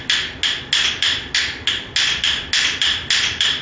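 A pair of wooden rhythm bones clacking in one hand in a steady old-time rhythm, a sharp click about three to four times a second. Some clicks fall closer together, the bounce of the triple stroke between the outward and inward movements.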